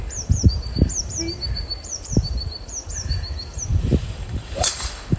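A golf driver striking the ball on a tee shot: one sharp crack about four and a half seconds in. Before it, a small bird sings a repeated series of high, quick down-slurred notes.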